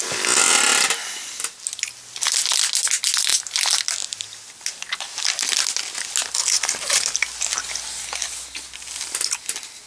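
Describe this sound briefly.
A person biting into and chewing Cadbury Mini Eggs, the crisp sugar shells crunching.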